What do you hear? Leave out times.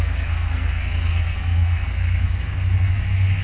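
Taiwan Railways Chu-Kuang passenger train rolling slowly past: a steady low hum and wheel-on-rail rumble.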